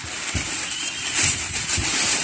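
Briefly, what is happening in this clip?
Rustling and handling noise as things are rummaged through and moved about.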